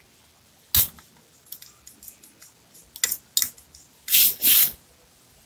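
Fingers working the knurled metal screws on the lens holder of a Newton's rings apparatus: one sharp click about half a second in, a couple of faint ticks, then two short scrapes a little later.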